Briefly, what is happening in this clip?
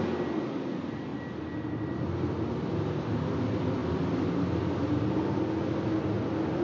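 Pro stock two-wheel-drive pulling truck, a 1987 Chevrolet C-10, running at full throttle as it drags a weight-transfer sled down the track.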